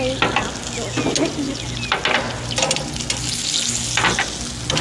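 Metal tongs clicking and clam shells clattering as roasted clams are picked off a gas grill and set onto a plastic tray: a dozen or so irregular sharp clicks over the steady sizzle of the hot grill.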